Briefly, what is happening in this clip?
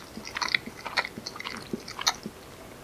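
Close-miked chewing of soft steamed rice cakes (jangijitteok, leavened with rice wine, with a sweet red bean filling): a run of small mouth clicks and smacks.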